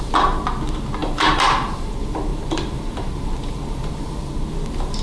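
Handling noise as hands work a GPS cable into the base of a sector antenna: a few scattered knocks and scrapes, the loudest pair about one and a half seconds in.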